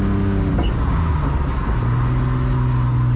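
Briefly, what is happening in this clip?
BMW E36 drift car's engine running under way, its pitch climbing and falling as it revs.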